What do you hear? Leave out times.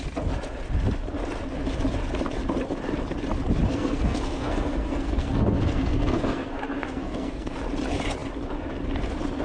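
Commencal Meta TR 29 mountain bike ridden fast down a dirt singletrack: wind buffeting the camera microphone over tyre noise and the bike rattling over bumps, with a steady hum underneath.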